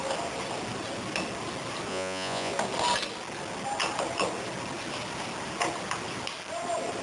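Scattered light clicks and small metal ticks as a Phillips screwdriver works screws loose on the head of a shoulder-mounted brush cutter.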